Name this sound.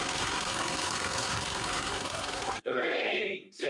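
truck engine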